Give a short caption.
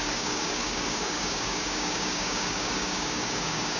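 Steady hum of room ventilation, an even hiss with a low steady tone.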